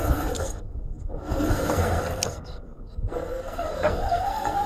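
RC crawler's 550-size 20-turn brushed electric motor and gear drivetrain whining under throttle. The whine drops out twice briefly, then rises in pitch about four seconds in.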